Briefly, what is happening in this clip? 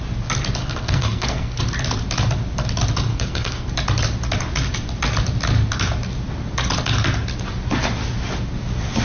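Typing on a MacBook laptop keyboard.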